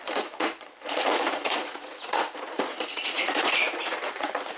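Clear plastic blister tray crinkling and crackling as it is handled and flexed, with several sharp snaps and clicks in the first half.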